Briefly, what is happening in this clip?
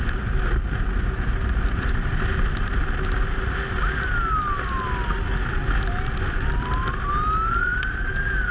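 Ambulance motorcycle riding at speed, its engine running under heavy wind rush on the microphone.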